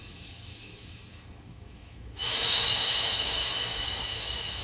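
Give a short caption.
A woman's controlled breathing during a Pilates exercise: a faint breath.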